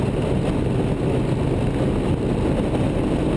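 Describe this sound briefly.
Motorcycle engine running steadily at highway cruising speed, a constant low drone with wind and road noise rushing over the microphone.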